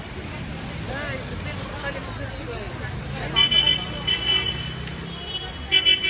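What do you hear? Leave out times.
Busy city street: a steady rumble of traffic and passers-by talking.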